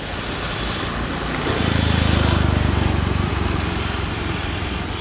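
A motor vehicle passing: a low engine hum swells about two seconds in and fades away by about four seconds, over steady outdoor background noise.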